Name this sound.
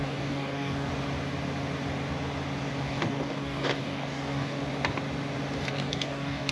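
ratchet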